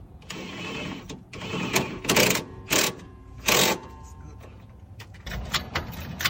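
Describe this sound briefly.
Metal tools and suspension hardware clinking and rattling during coilover work.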